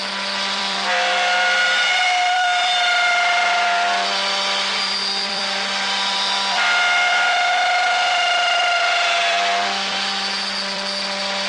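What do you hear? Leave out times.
CNC router spindle running steadily with a high whine as its cutter routes a slot through MDF.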